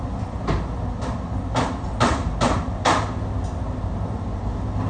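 Kitchen clatter: about six sharp knocks of cookware in quick succession, the last one the loudest. Under them runs the steady low hum of the extraction hood fan.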